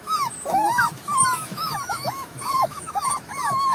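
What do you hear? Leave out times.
Young puppies whimpering and whining.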